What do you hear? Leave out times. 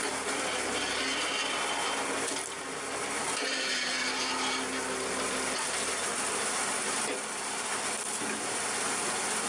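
Tractor engine running the PTO-driven hydraulic pump of a homemade wood splitter, with a steady tone that comes and goes several times as the ram works. Sharp cracks and knocks of oak rounds splitting and pieces being handled.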